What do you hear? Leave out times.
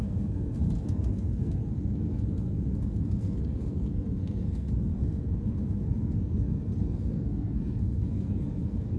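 Cabin noise inside an Airbus A340-600 on final approach with flaps extended: a steady, even rumble of airflow and engines with a faint constant hum.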